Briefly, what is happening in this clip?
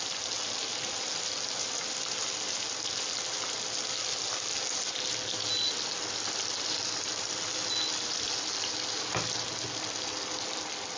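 Pork steaks sizzling in butter and garlic in a frying pan, a steady frying hiss.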